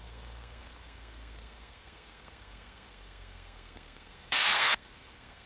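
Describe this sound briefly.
Steady static hiss of a light aircraft's headset intercom feed.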